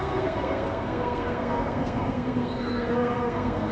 Soundscapes > Urban
Loud India (Flower Please) Uttranchal India Rishikesh Swargashram
Hinduism, bells, Hindu